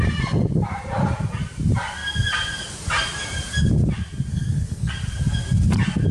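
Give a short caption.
Young macaque crying.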